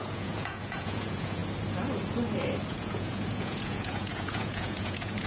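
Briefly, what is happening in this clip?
Wire whisk beating a thick sauce of pastes, peanut butter and eggs in a stainless steel bowl.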